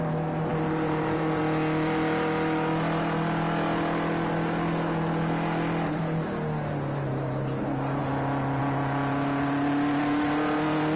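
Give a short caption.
Saab 900 race car's turbocharged four-cylinder engine at racing speed, heard from inside the cabin.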